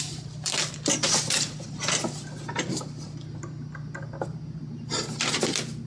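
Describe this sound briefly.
Newspaper pages rustling and crackling as they are handled and turned, with sharp clicks, in two bursts.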